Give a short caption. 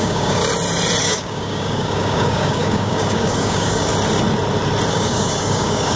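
Wood lathe running while a hand-held turning tool scrapes and cuts the spinning wooden sofa-leg blank.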